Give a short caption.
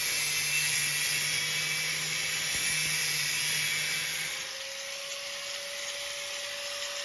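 Handheld angle grinder running and cutting into the hub at the bottom of a top-load washing machine's drum.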